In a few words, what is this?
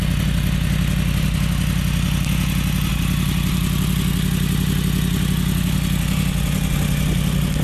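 motorcycle engine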